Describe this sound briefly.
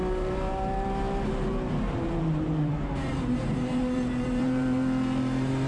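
A race car's engine heard from inside the cockpit under hard driving on track.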